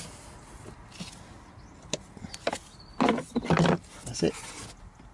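Hard plastic clicking and scraping as the clip on a Ford Transit's cabin filter housing cover is released and the cover is worked off. A few faint clicks come first, then two loud, short scrapes a little past halfway, followed by weaker ones.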